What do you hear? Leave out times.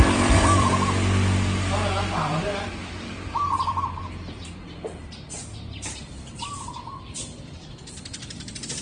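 Zebra dove calling.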